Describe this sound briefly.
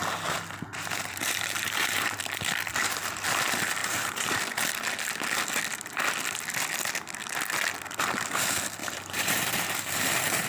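Plastic courier mailer bag and plastic wrapping crinkling and rustling as a parcel is handled and opened by hand.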